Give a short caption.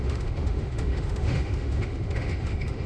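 Cabin sound of an Alexander Dennis Enviro400H diesel-electric hybrid double-decker bus on the move: a steady low rumble of drivetrain and road.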